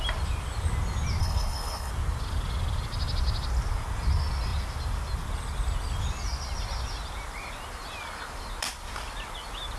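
A single shot from a .22 pneumatic air rifle, one sharp crack about eight and a half seconds in: the shot that takes a rabbit with a head shot. Wind buffets the microphone throughout, and small birds chirp.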